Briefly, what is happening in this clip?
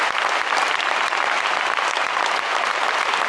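Audience applauding: dense, continuous clapping with no break.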